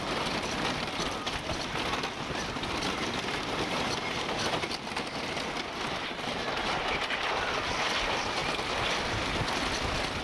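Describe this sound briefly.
Flyer Comet wooden roller coaster train clattering and rattling over its track at speed, a loud steady din heard from on board.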